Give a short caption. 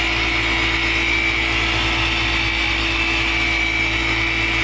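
Machine polisher running steadily with a microfiber cutting pad on windscreen glass: a constant motor hum with a high whine over it.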